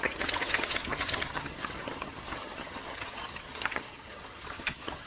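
Mountain bike being ridden over a rough trail: steady tyre and trail noise with scattered knocks and rattles, and two short bursts of rapid high ticking about half a second and half a second in.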